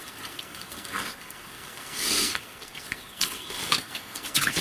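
Gloved hands digging in wet mud and muddy water: squelching and splashing, with a short louder splash about two seconds in and a few sharp knocks near the end.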